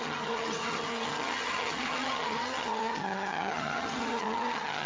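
Race car spinning donuts, its tyres squealing and skidding without a break. The engine is held at steady high revs, then rises and falls about one and a half seconds in as the throttle is worked.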